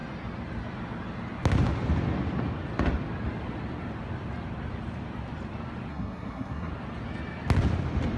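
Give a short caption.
Aerial firework shells bursting.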